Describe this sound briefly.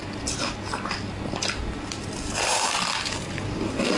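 Close-up crunching of frost-coated ice chunks being bitten and chewed.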